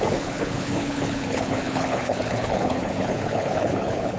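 Off-road SUV crawling over an icy, rocky trail: the engine running with a faint steady hum, and the tyres crunching and knocking over ice and stones.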